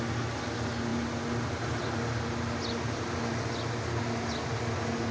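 Steady low hum with a background hiss, like a running machine or fan, and faint short high chirps about once a second.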